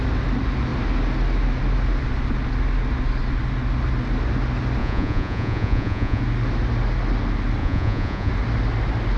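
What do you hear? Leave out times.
Pegasus XL-SE microlight trike's engine running steadily in flight, with rushing air over the microphone.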